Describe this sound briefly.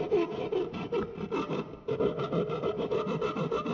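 Tin snips clicking now and then as they trim thin sheet metal.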